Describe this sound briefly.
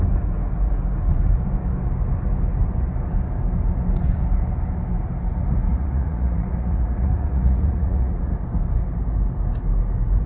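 Steady low rumble of road and engine noise inside a moving car's cabin.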